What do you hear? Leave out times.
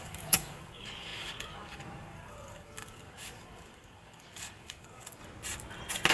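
Scissors cutting a sheet of glitter paper, with the paper crackling as it is handled.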